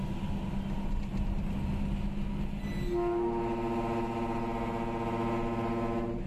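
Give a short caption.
Fuso Fighter dump truck's diesel engine running under way, heard from inside the cab.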